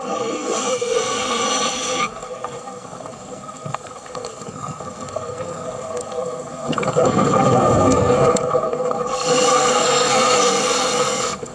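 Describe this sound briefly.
Scuba breathing underwater through a regulator.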